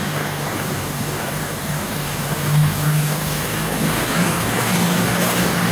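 Boat engine running steadily with a low hum, over the wash of water along the hull; the hum rises slightly near the end.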